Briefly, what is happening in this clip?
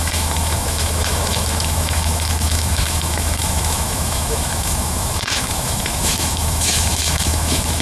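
A small fire crackling and popping.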